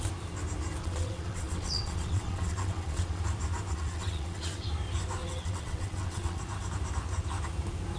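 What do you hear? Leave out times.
Parker IM's medium steel fountain-pen nib scratching lightly across Rhodia dot-pad paper as cursive words are written, with a few small clicks. A steady low hum runs underneath.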